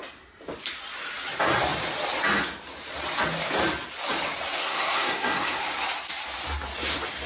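Concertina blind's frame rails knocking against a wooden tabletop a few times in the first half, then sliding with a steady rustle as the pleated fabric is drawn out.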